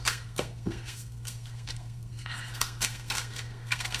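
A deck of oracle cards being shuffled by hand: a run of irregular soft clicks and flutters as the cards slide and slap together. A low steady hum sits underneath.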